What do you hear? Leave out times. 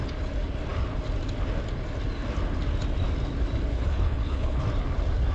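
Wind rushing over the microphone of a camera on a moving bicycle, with tyres rolling on asphalt and occasional faint ticks.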